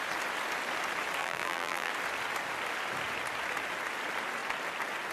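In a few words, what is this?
audience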